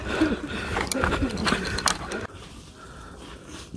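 A mountain bike rattling and knocking over a rough dirt and rock trail, with a man's voice over it. The rattle stops abruptly about two and a half seconds in as the bike comes to a halt, leaving only a faint background.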